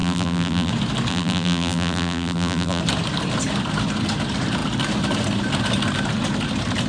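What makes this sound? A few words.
room noise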